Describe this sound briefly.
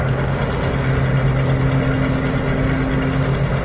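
G scale model train running on outdoor track, heard from on board.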